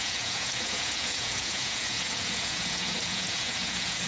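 Chicken breasts frying in oil in an electric skillet, a steady sizzle. A short knock sounds near the end.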